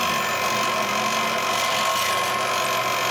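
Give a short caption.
Pillar drill running with a steady whine while its twist bit drills into a metal block, cutting with a continuous grinding hiss.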